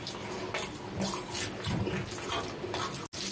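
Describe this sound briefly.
Close-miked eating sounds: wet squishing of rice and mustard curry being mixed and squeezed by hand, with chewing and lip smacks as a series of small clicks.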